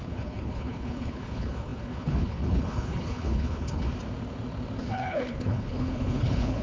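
Diesel engine of a recycling garbage truck running at a distance, a steady low rumble that grows a little louder near the end.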